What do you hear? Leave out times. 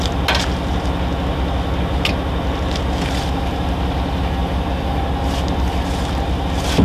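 Pickup truck engine idling steadily.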